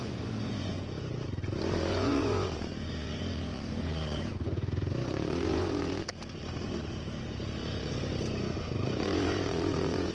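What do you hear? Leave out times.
Off-road race motorcycle engine revving hard and dropping off again and again as the throttle is worked through the trail, with clattering and scraping from the machine over rough ground.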